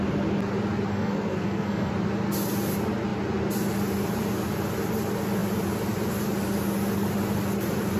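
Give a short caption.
Compressed-air spray gun hissing as it lays red paint onto a car body panel, over the steady hum of the spray booth's fans.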